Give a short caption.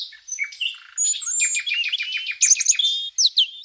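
Songbird singing a fast, varied string of chirps and trills.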